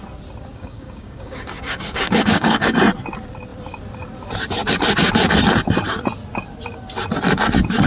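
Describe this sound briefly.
Miniature knife slicing red chilies into rings on a small wooden cutting board.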